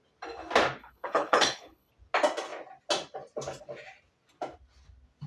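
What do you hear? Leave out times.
Dishes and cups clattering and clinking as they are picked up and set down against each other, in a run of separate knocks.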